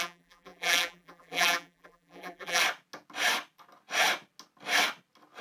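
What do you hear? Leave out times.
Flat hand file scraping a small silver earring piece held against a wooden bench pin.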